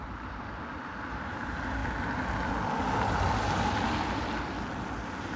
Soundscapes > Urban
A car driving by in Hervanta, Tampere. Some wind may be heard in the background. The sound was recorded using a Samsung Galaxy A25 phone
Car, field-recording